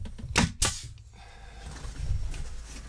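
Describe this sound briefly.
Pneumatic brad nailer firing brad nails up through shiplap ceiling boards.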